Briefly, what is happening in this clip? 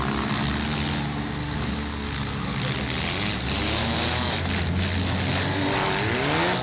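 Several compact-car engines revving hard in a demolition derby, their pitches rising and falling over one another, with knocks of the cars ramming each other.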